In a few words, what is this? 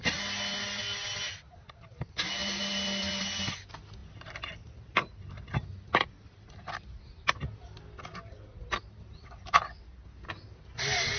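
electric screwdriver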